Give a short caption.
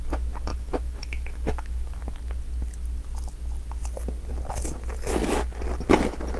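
Close-up crunching and chewing of a chocolate-coated Tim Tam biscuit.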